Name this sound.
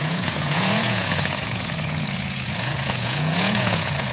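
car engine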